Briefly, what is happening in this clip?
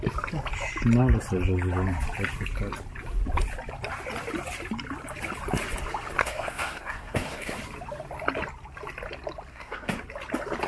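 Small sea waves lapping and trickling against the rocks, with scattered close clicks and rustles of hands handling gauze and a first-aid kit.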